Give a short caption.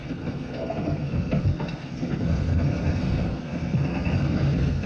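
Fiat-Hitachi W190 wheel loader's diesel engine working under load, with the steel chains on its tyres clinking and stones crunching under the bucket as it pushes debris along a gravel road. It grows steadily louder as the machine comes close.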